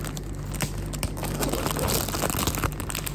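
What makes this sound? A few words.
plastic bag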